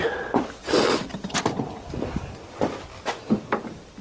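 Handling noises: a brief rustle about a second in, then a sharp click and a few light knocks as a heavy glass beer mug is picked up and set onto a wooden base.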